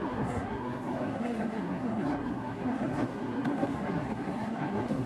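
Steady low hum and whir from a tram standing still, its onboard electrical and ventilation equipment running.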